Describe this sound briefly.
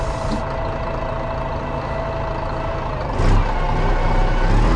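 Road traffic on a village road.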